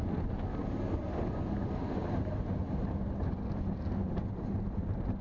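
Expedition Everest roller coaster train running along its steel track, heard from a rider's seat as a loud, steady rumble with wind buffeting the microphone.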